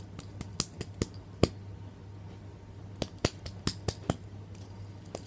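Plastic fidget spinner being flicked and handled by hand: two quick runs of sharp clicks and taps, several a second, over a faint steady low hum.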